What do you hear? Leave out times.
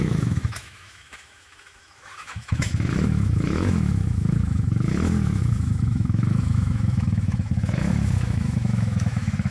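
Off-road go-kart engine revving hard under load as the kart climbs a slippery, muddy trail.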